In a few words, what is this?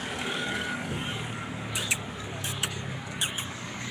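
street ambience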